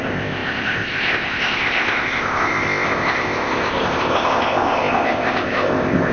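Jet engines of a formation of military jets flying over, a loud steady roar with a whine falling in pitch about half a second in, swelling slightly as they pass.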